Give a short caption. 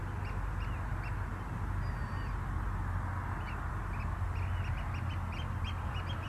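Wading birds calling on tidal mudflats: many short, high calls given in quick runs, with pauses between runs. Under them lie a steady low hum and an even hiss.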